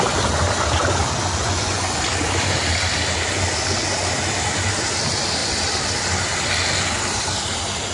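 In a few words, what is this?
flowing water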